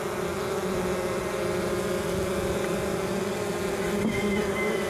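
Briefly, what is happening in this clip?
Many honey bees buzzing together in a steady, even drone.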